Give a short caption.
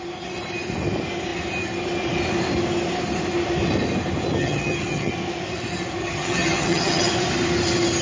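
Norfolk Southern intermodal freight train's cars of containers and truck trailers rolling past close by, steel wheels rumbling and clattering on the rails. A steady squealing tone from the wheels runs on through the passage.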